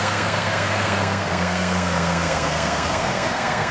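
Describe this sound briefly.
Caterpillar 938G wheel loader's diesel engine running steadily while it handles a heavy log.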